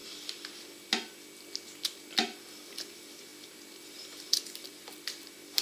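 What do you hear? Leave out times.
Silicone spatula stirring wet cake batter in a glass bowl: soft squelching with irregular light clicks as the spatula knocks the bowl, over a faint steady hum.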